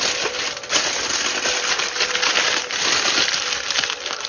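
Aluminium foil being crumpled, folded and crimped by hand around a wrapped parcel of meat: a continuous crinkling with sharp crackles.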